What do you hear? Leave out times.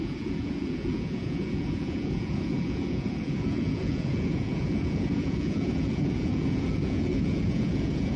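Jet airliner cabin noise in the climb after take-off: a steady low rumble of the engines and rushing air.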